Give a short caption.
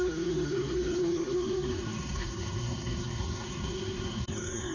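Haas Mini Mill CNC vertical machining center running, with a steady electric hum and whine from its axis drives as the machine is sent to its home position.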